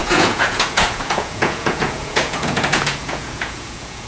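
Footsteps on a hardwood floor: an irregular run of light taps and clicks that thins out toward the end.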